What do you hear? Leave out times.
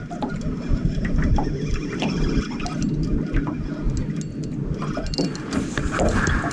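Scattered light clicks and ticks over a low rumble.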